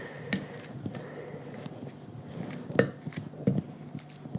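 A few faint clicks and light knocks as a banana is peeled and broken apart by hand over a blender jug; the sharpest click comes about three seconds in.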